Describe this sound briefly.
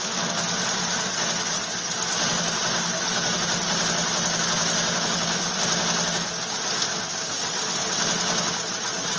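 Steady, loud machinery noise with a constant low hum, dipping briefly a few times.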